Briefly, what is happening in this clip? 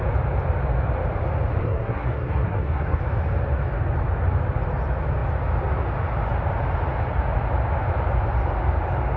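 Jet airliner engines at an airport, a steady even noise with no rise or fall.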